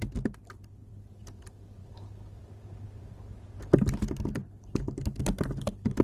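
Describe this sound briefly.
Typing on a computer keyboard: quick runs of key clicks.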